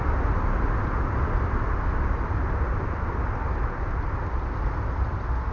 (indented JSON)
{
  "title": "Weetfeld, Hamm, Germany - Lanfermannweg",
  "date": "2014-11-23 17:37:00",
  "description": "quiet autumn fields, air traffic, the motorway about 1 km away…\nstille Herbstfelder, Flugverkehr, noch etwa 1km bis zur Autobahn…\nBefore due to meet some representatives of an environmental activist organization in Weetfeld, I’m out exploring the terrain, listening, taking some pictures…\nEin paar Tage vor einem Treffen mit Vertretern der “Bürgergemeinschaft gegen die Zerstörung der Weetfelder Landschaft”, fahre ich raus, erkunde etwas das Terrain, höre zu, mache ein paar Fotos…\n“Citisen Association Against the Destruction of the Environment”\n(Bürgergemeinschaft gegen die Zerstörung der Weetfelder Landschaft)",
  "latitude": "51.63",
  "longitude": "7.79",
  "altitude": "70",
  "timezone": "Europe/Berlin"
}